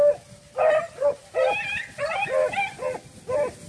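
A pack of rabbit hounds baying as they run a rabbit's scent trail: short, repeated, overlapping howling barks from several dogs, about two or three a second.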